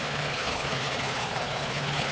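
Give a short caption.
A motor vehicle engine running steadily at idle, a low even hum under faint outdoor background noise.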